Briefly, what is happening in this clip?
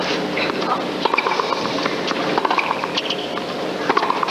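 Tennis rally.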